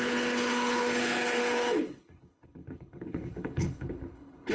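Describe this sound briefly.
Electric stick blender running in a jug of soap batter of oils and lye solution, mixing it toward trace.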